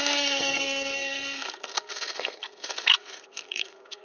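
A ratcheting PVC pipe cutter squeals steadily for about a second and a half as its blade shears through plastic drain pipe. Scattered light clicks and a few short squeaks follow.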